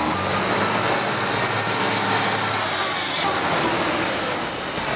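Diesel engine of a 2004 Mack Granite roll-off truck, 335 hp, running as the truck drives past.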